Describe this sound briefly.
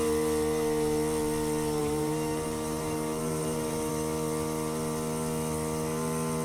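Gas-powered ice auger engine idling.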